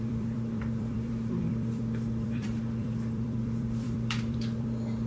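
Steady low electrical hum in a small room, with faint mouth and eating clicks as donuts are bitten and chewed. Two of the clicks, in the second half, are sharper than the rest.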